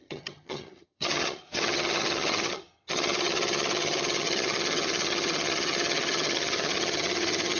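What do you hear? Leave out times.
Pneumatic impact wrench hammering on a seized suspension bolt that will not come undone.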